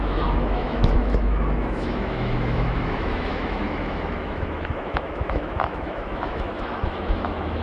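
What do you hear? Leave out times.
A steady rushing noise on a handheld phone's microphone, with irregular low bumps and a few light clicks of handling as the camera is moved about.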